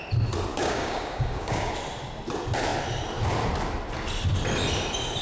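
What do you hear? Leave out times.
A squash rally.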